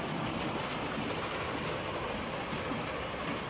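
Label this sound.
steam train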